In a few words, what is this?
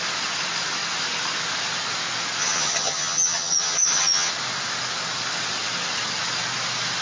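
kingfisher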